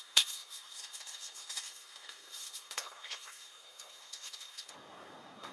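Hand ratchet with a hex socket clicking in quick, uneven runs, mixed with sharper metal taps of tool on bolt. The clicking stops suddenly about four and a half seconds in.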